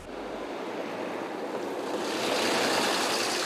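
A vehicle passing on a road: a rushing swell of tyre and engine noise that builds to a peak about two and a half seconds in, then fades.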